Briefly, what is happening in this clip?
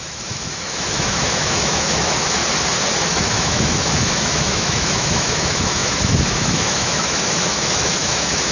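Heavy wind-driven rain from a severe squall line, pouring as a steady, dense hiss.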